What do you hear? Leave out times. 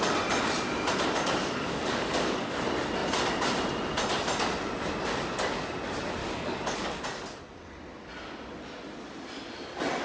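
R68 subway train running on the rails, its wheels clicking rapidly over rail joints.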